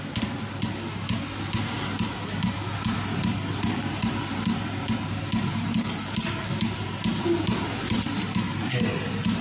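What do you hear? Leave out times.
PAPIMI ion-induction (pulsed electromagnetic field) therapy device firing its pulses.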